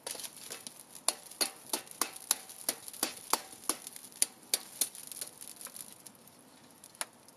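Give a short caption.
Oak wood fire crackling.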